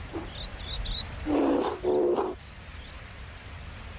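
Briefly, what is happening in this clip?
Small birds chirping faintly and repeatedly over a steady low rumble.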